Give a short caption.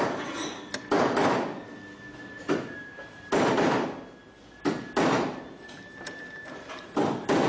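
A key blank being seated and clamped in the jaw of an Xhorse Condor key cutting machine: a string of sharp knocks and clatters, often in pairs.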